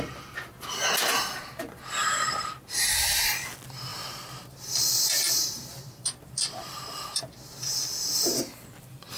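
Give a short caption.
Hands handling a bolt fed up through a wooden block and a washer's metal base: scattered rubs, scrapes and light knocks of metal and wood, over a steady low hum.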